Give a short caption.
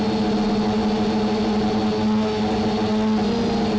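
A multirotor drone's motors and propellers running steadily, heard close up through the drone's own camera microphone, a loud buzzing whine whose pitch wavers briefly a couple of times as the motors adjust.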